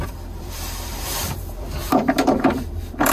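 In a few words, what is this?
ratchet wrench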